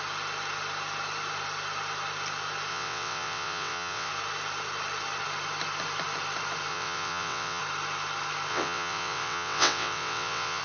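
Steady hum of a hot gas rework station running, with two sharp clicks about a second apart near the end as the metal reballing fixture and tweezers are handled.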